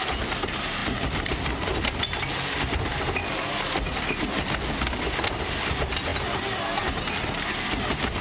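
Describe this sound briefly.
Rear-load garbage truck (1997 Crane Carrier LET with Wayne Royal GT body) running steadily while its hydraulic cart tipper raises a wheeled recycling cart and holds it inverted over the hopper. Many knocks and rattles come from the tipper and the cart's contents.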